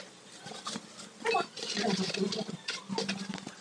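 Peeled garlic cloves handled in a plastic bowl: soft rustling with a few light clicks, about one and a half seconds in and again around three seconds.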